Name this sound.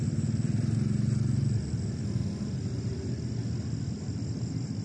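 insects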